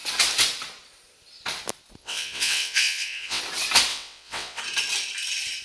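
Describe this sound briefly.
Weaving at a Schacht Baby Wolf floor loom.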